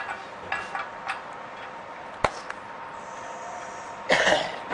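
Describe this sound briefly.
Light metallic clinks of bolts and parts being handled against a steel machine frame during assembly.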